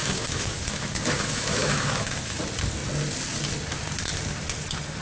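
Chicken pieces sizzling on the hot grates of a gas grill over a medium flame, with fat dripping into the flames and flaring. A steady hiss runs under scattered sharp pops and clicks.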